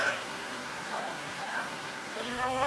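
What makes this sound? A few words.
tractor engine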